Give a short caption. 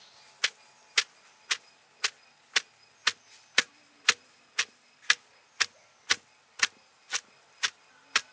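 Long wooden pestle pounding fresh sweet corn kernels in a wooden mortar.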